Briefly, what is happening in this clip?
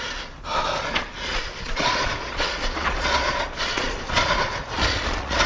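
Quick running footsteps on a hard indoor floor, heard close up through a head-mounted camera, with the runner's breathing.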